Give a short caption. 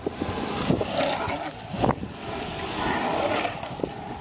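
Longboard wheels rolling over rough asphalt: an uneven road roar that swells and fades several times, with scattered clicks and knocks from the board.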